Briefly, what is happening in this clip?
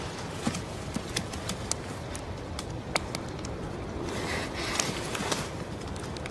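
Wood campfire crackling quietly with scattered sharp pops.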